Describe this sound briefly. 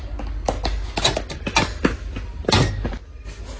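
A decorated glass pitcher being handled in its cardboard display box: a few light knocks and clinks of glass against box and glassware.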